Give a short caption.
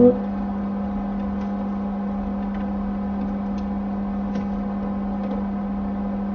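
Steady electrical hum from powered bench equipment on a phone repair bench, with a few faint clicks as the phone and its battery connector are handled.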